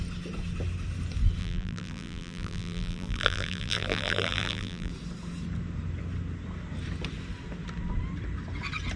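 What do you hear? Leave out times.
Water sloshing against a bass boat's hull over a steady low hum, with a few short noisy rushes.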